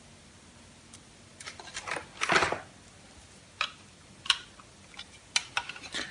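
Hands handling a coiled power-adapter cord and its packaging: soft scattered rustles and small clicks, the loudest a rustle about two and a half seconds in.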